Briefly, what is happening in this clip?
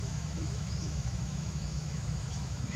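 Forest ambience: a steady high insect drone with a few short bird-like chirps scattered through, over a steady low rumble.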